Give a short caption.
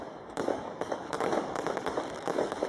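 Fireworks display: a dense, continuous string of bangs and crackling from bursting shells.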